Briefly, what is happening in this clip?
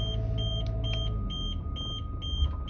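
A motorhome's 300 hp Cummins turbo diesel runs with a dashboard warning chime beeping rapidly and steadily.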